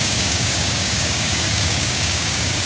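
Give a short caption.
Steady rain of a sun shower: an even hiss with scattered drop ticks, over a constant low rumble.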